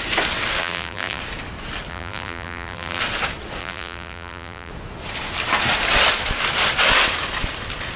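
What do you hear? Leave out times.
Thin plastic shopping bag crinkling and rustling in irregular bursts as a cat wearing it around its body moves and squirms.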